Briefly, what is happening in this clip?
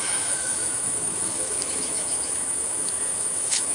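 Metal parts clinking as a spacer and slack adjuster are worked onto a truck brake S-cam shaft: a few sharp clicks.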